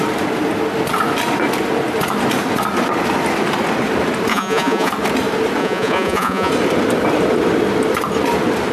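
CD/DVD sorting machine running with a steady hum, while the discs clatter irregularly against its metal chutes and each other as they are carried through and drop out. The discs are CDs and DVDs that have already been through the grinding machine.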